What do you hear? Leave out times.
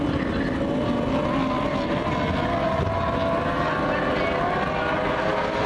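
Several dwarf race cars' motorcycle engines running hard together around a dirt oval, their notes rising and falling in pitch as the cars accelerate and lift through the laps.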